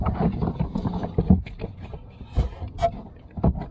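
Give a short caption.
Irregular scraping, rubbing, knocking and clicking of a new plastic blower motor being worked up into its housing under a 2003 Chevrolet Trailblazer's dashboard and bolted in.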